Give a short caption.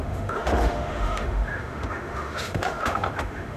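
Light handling knocks and clinks of kitchen things being moved and set down.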